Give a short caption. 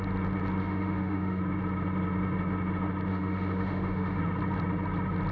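Formula Student race car's engine running at steady revs, holding one constant pitch as the car cruises, heard from the cockpit.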